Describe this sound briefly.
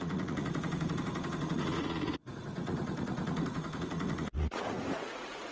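A fast, even mechanical rattle over a steady low hum, like a small engine running.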